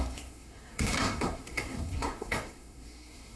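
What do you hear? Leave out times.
Metal espresso tools being handled: sharp clinks and knocks as a leveling tamper and portafilter are lifted and set down.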